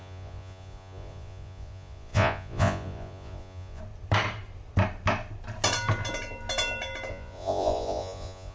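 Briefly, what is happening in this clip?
Curved iron chopping blade striking a wooden cutting board as it cuts barramundi into small pieces.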